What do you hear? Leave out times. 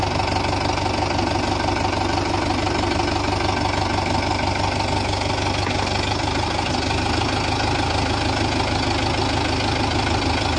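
Mahindra Yuvo tractor's diesel engine idling steadily, with an even knocking beat.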